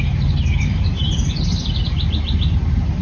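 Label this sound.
bird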